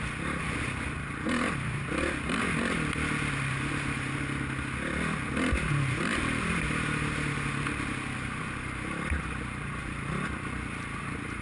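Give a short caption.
Honda CRF450R's single-cylinder four-stroke engine running under way, its pitch rising and falling with the throttle.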